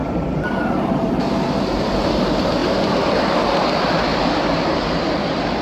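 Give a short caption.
Model trains running on a layout: a steady whir and rattle of small motors and wheels on track, with faint thin tones, over hall background noise.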